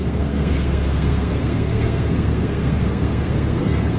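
A car engine idling with a steady low rumble.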